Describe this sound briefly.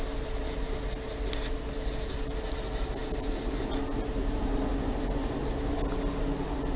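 Polychromos warm grey coloured pencil scratching on paper in small back-and-forth shading strokes, blending over earlier ink lines, with a faint steady hum underneath.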